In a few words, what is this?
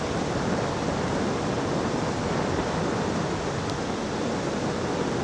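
wind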